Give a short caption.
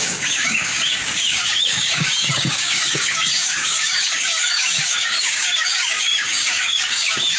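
A dense, loud chorus of many broiler chickens squealing and peeping as they are caught and handled.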